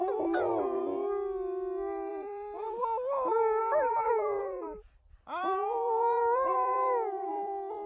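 Two Alaskan malamutes howling together: long, drawn-out howls at overlapping pitches that glide up and down. The howls break off briefly about five seconds in, then start again.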